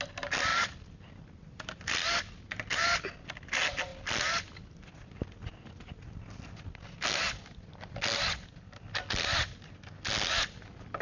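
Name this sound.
cordless drill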